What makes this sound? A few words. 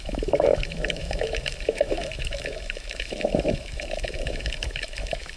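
water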